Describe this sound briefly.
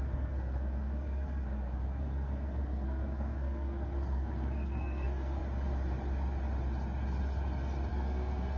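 Shantui DH17 C2 LGP crawler bulldozer's diesel engine running steadily under load as it pushes a pile of soil, with the clatter of its steel tracks.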